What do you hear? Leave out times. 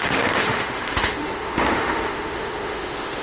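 Fireworks display: aerial shells bursting in quick succession, a dense string of sharp bangs mixed with crackling.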